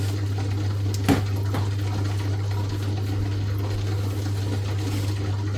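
Aquarium filter running with a steady low hum and a faint wash of moving water, with a sharp click about a second in.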